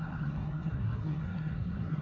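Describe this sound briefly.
Emergency vehicle siren in wail mode.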